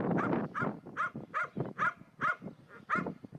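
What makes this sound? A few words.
dog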